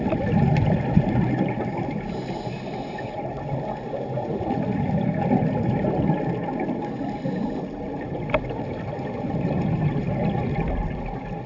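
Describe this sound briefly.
Scuba breathing through a regulator underwater.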